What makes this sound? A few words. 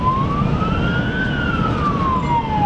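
ambulance siren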